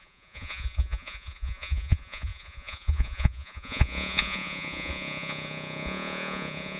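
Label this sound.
dirt bike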